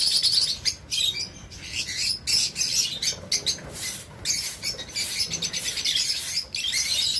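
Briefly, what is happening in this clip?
A flock of caged lovebirds, mostly peach-faced, chattering nonstop in shrill, overlapping chirps, with some wing flaps as birds move between perches.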